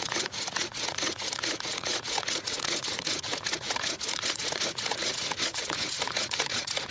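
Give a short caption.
Bow drill worked hard: a wooden spindle spun back and forth by a bow in a wooden hearth board, giving a fast, rhythmic grinding of wood on wood with each stroke.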